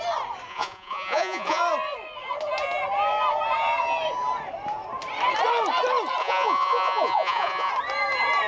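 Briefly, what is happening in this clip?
Several girls' voices chanting and cheering together, overlapping.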